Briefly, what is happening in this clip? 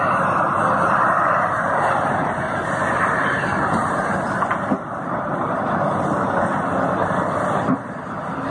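Large Volvo crawler excavator running under load, its engine and hydraulics rising and falling as it swings and dumps buckets of dirt and rock into a dump truck bed, with a few sharp knocks.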